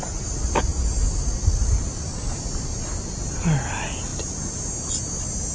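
Steady, high-pitched chorus of insects in the trees, droning without a break, with a few faint clicks of footsteps beneath it.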